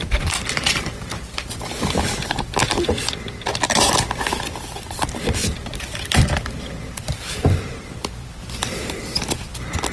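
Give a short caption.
Trading cards being handled by hand: cards rustling and flicking as they are sorted, and plastic top loaders and sleeves clicking, with a few sharp clicks.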